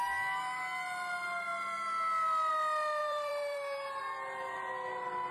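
Fire engine sirens wailing, several tones at once, some holding steady and others slowly falling in pitch.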